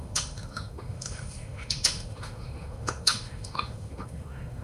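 A person chewing a burger close to the microphone: faint, irregular wet mouth clicks and smacks.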